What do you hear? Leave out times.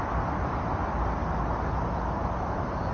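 Wind blowing across the microphone: a steady rushing noise with a low, fluttering rumble underneath.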